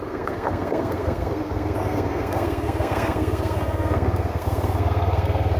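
A motor vehicle's engine idling, a low, evenly pulsing rumble that grows louder toward the end.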